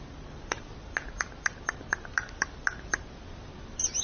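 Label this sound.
nestling birds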